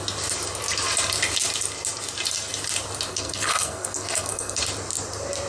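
Mustard seeds sizzling and popping in hot ghee in a nonstick pan, with irregular sharp crackles several times a second as they are stirred: the spluttering of a tadka, the sign that the fat is hot enough.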